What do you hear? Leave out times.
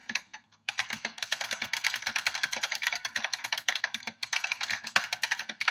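Fast continuous typing on a Unicomp Ultra Classic buckling-spring keyboard.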